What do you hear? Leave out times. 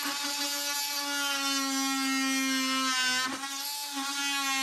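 Oscillating multi-tool running with a steady high buzzing whine as its blade plunge-cuts into the bottom of a door casing, undercutting the trim so a flooring plank can slide beneath it. The tone falters briefly a few times as the blade is worked into the cut.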